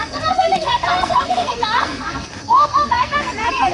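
Girls' high voices calling out and shouting during a kabaddi raid, several voices at once.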